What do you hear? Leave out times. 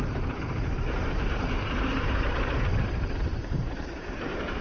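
Mountain bike rolling fast down a dirt trail: tyre rumble and wind rushing over an action camera, steady and loud, with several brief dips where the rushing noise drops away.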